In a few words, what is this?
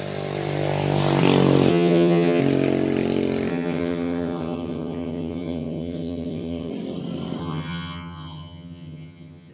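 passing vehicle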